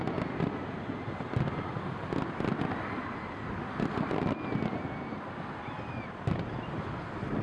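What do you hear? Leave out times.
Fireworks display, aerial shells bursting in rapid succession: a dense, continuous barrage of bangs and crackling.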